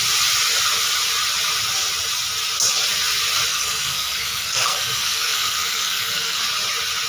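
French beans sizzling steadily as they fry in a kadhai, with a sharp clink of the spatula against the pan about two and a half seconds in and a lighter one about two seconds later.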